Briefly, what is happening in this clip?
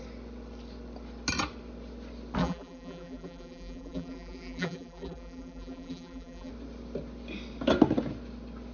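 Kitchen knife knocking and scraping on a wooden cutting board at irregular intervals.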